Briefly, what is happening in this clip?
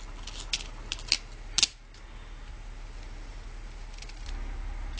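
Small 5x11x4 mm steel ball bearings and a screw being handled and fitted into a 3D-printed plastic wheel assembly: light handling noise.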